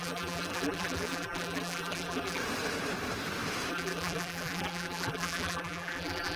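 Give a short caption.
Passenger train coach running at speed: a steady, loud rumble of wheels and running gear on the rails, heard from the coach's window.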